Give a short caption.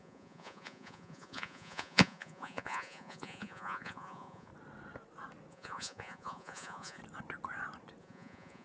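Soft whispering broken by wet mouth clicks and smacks.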